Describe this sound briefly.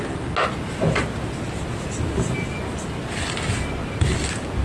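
Plastic spatulas faintly scraping and spreading ice cream mix across the cold plate of a rolled-ice-cream pan.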